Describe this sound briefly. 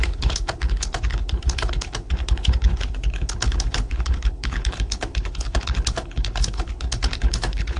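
Typing on a computer keyboard: a fast, irregular run of key clicks with short pauses, over dull low thuds on the desk.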